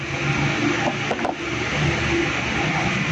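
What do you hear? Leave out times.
Cardboard Happy Meal box being handled and opened, crackling and crinkling with many small sharp clicks as a plush toy is pulled out.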